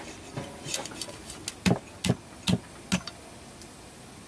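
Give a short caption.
Large kitchen knife cutting and scraping through raw fish along the rib bones on a wooden cutting board, with small clicks.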